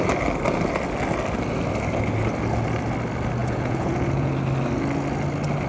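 Skateboard's light-up wheels rolling over asphalt: a steady, rough rolling noise. A faint low hum joins about halfway through and rises slightly in pitch near the end.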